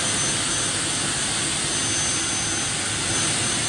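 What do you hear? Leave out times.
Electric angle grinder spinning up to a high whine and grinding at the edge of a bus's fender panel.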